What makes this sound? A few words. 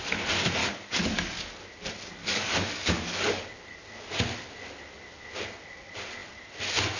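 polystyrene beads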